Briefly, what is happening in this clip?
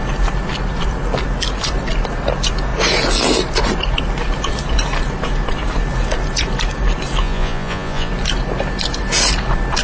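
Close-miked eating of spicy fried noodles and glazed chicken wings: steady chewing and wet mouth clicks.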